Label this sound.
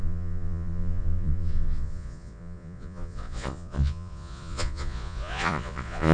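car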